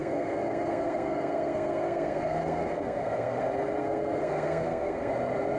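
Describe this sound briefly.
Engine of a 4x4 SUV revving up and down under load as it grinds through deep mud, with the steady churn of tyres and mud.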